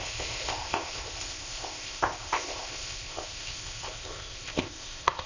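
Diced carrots, beans and peas sizzling in a kadai as they are sautéed. A wooden spatula stirs them, with irregular scrapes and taps against the pan about once or twice a second over a steady hiss.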